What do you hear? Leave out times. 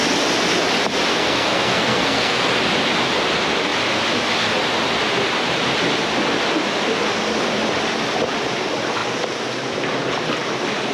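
Small waterfall pouring through a narrow sandstone slot into a pool.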